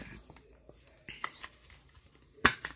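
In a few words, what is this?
card pack wrapper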